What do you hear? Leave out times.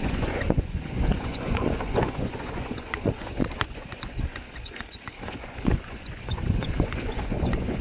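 Mountain bike descending a dirt forest singletrack: wind rushing over the action camera's microphone, with tyres rolling over dirt and loose gravel and the bike rattling and knocking over bumps.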